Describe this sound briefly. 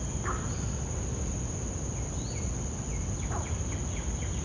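Forest ambience: a steady high-pitched insect chorus, with short bird-like chirps and calls scattered through it over a low rumble.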